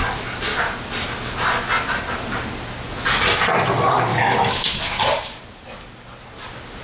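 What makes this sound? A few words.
dogs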